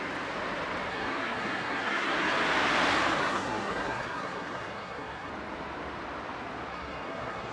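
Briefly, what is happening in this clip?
Road traffic: a steady street rumble with four vehicles passing close by, each swelling and fading away.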